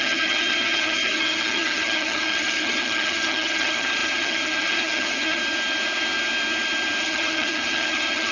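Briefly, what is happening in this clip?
Robotseed CNC router's spindle driving a small end mill through Delrin: a steady high whine over continuous cutting noise.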